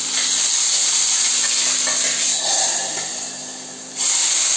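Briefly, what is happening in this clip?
Hot coconut-oil tempering of mustard seeds and curry leaves sizzling in a small pan and into the rasam.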